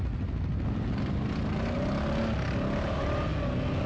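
CFMoto X8 ATV's 800 cc V-twin engine running at low speed along with the engines of other ATVs, a dense rumble. About one and a half seconds in, a steady wavering whine joins it.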